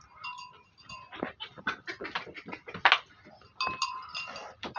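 A goat kid's short calls mixed with a string of sharp clinks and knocks, the loudest about three seconds in.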